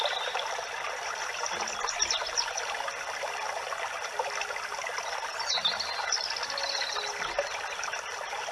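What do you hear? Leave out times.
A small stream of running water trickling steadily.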